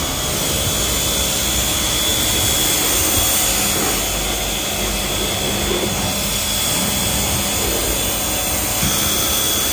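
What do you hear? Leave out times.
An electric detailing tool running steadily: a constant hiss with a thin, steady high whine.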